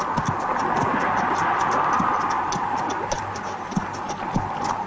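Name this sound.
horse hooves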